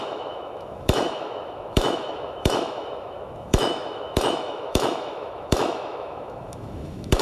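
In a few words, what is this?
pistol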